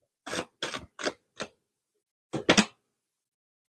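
A deck of tarot cards being shuffled and handled by hand: a run of short papery rustles of card sliding on card, about four in the first two seconds and another about two and a half seconds in.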